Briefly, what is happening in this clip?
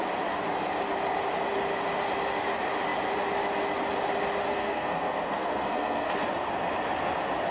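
Shin-Keisei 200 series electric train with nose-suspended traction motors, heard from the cab while running: a steady rumble of wheels and running gear.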